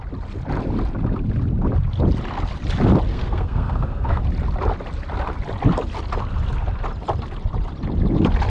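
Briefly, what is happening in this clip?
Wind buffeting the microphone over water splashing and lapping against a moving kayak's hull, in irregular slaps.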